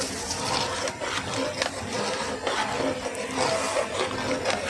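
Long-handled spoon stirring broken wheat into thick boiled lentils in a large metal pot, with soft, irregular scraping and small clicks against the pot.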